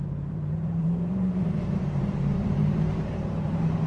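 The 4.7-litre V8 of a 2002 Toyota Tundra with an MBRP resonator-back exhaust accelerates hard, heard from the cab with the windows down. The engine note climbs, drops once a little under halfway as the automatic transmission shifts out of first gear, then climbs again.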